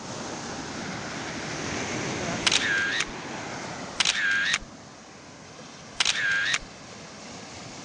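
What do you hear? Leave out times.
Surf washing onto a sandy beach: a steady rush of breaking waves.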